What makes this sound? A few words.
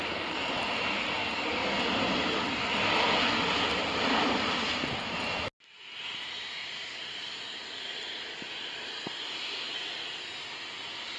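jet engine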